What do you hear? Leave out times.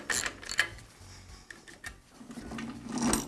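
Hand ratcheting driver clicking in quick runs as it turns the nut on a drill press's quill return-spring housing to set the spring tension.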